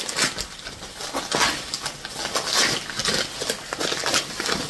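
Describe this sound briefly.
Wrapping paper crinkling and tearing in irregular bursts as a small gift parcel is unwrapped by hand.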